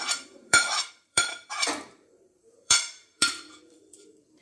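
A spoon clinking and scraping against glass bowls as chopped onion is tipped from one bowl into another: about six sharp clinks over the first three and a half seconds.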